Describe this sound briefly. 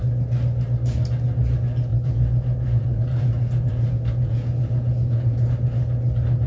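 Steady low mechanical hum, with a few faint clicks of hands and a spoon on plates as people eat.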